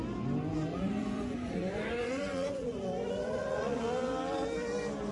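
Engines of at least two racing buggies revving hard through a bend, their pitches overlapping and rising and falling as the drivers accelerate and lift off.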